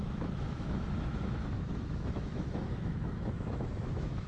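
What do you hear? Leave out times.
Motorcycle riding along: steady wind noise on the microphone over the engine running.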